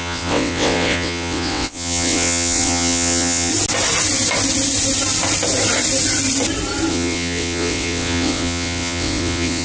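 Chopped onions, garlic and green chillies sizzling in oil in a frying pan as a metal ladle stirs them. The sizzle starts abruptly about two seconds in and is loudest until about six seconds in. Before it, a metal ladle clicks a few times against a pan.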